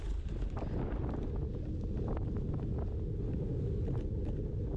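Wind buffeting the microphone of a camera on a cyclocross bike being raced: a loud, steady low rumble, with a few sharp clicks and knocks through it.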